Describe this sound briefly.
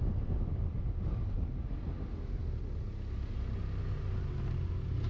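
Wind buffeting the microphone over the steady running of a BMW F800GT motorcycle's parallel-twin engine.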